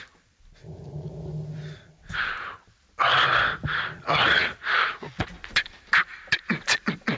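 Man beatboxing into a cupped microphone. First a low hum and breathy hisses, then from about five seconds in a quick rhythm of sharp percussive clicks and kicks.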